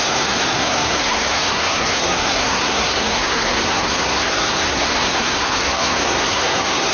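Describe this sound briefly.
Heavy rain pouring down steadily onto corrugated metal roofs, with water running off the roof edges: an even, unbroken downpour.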